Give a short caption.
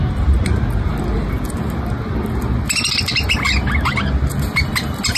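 Budgerigars chirping.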